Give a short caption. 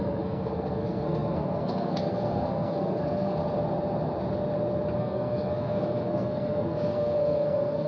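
Interior ride noise of a Mercedes-Benz O 530 Citaro solo city bus under way.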